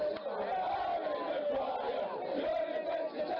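A crowd of England football fans chanting and singing together, loudly, many men's voices carrying one wavering tune.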